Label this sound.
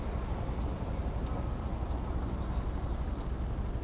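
turn signal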